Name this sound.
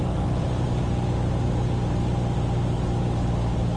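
airplane engine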